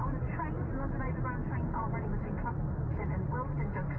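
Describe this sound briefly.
Steady engine and road drone inside a vehicle cab at motorway speed, with muffled talk running under it in which no words come through.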